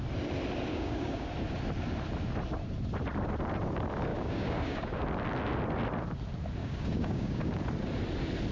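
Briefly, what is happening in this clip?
Wind rushing over the camera microphone and a snowboard's base and edges scraping across groomed snow while riding downhill.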